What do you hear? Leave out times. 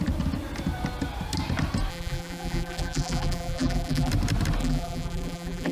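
Computer keyboard keystrokes: irregular clicks with short pauses, over a low steady hum.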